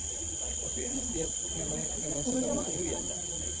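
Insects chirring as a steady, high-pitched drone with a thinner steady tone beneath it, with faint voices talking in the background.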